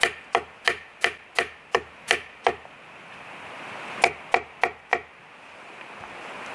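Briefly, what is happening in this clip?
Wooden peg being driven into a green log with a wooden baton.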